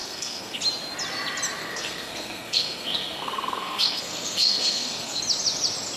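Small birds chirping faintly, a scatter of short, quick chirps throughout.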